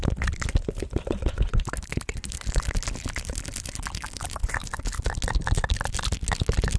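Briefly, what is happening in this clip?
Fast, wet ASMR mouth sounds, a dense run of clicks and smacks made right against a microphone, with quick hand movements close around it.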